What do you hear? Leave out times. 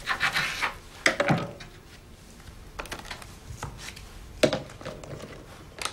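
Breakfast-table sounds: two stretches of rasping scraping over toast.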